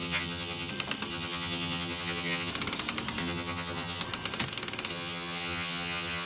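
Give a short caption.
Cordless drill driving a ShortCut auto-glass winder, reeling in cutting cord that slices through the urethane bead holding a pickup's back glass.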